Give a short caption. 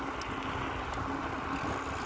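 A bicycle rolling along a paved lane, heard as a steady rush of wind on the microphone and a low rumble of tyres on asphalt.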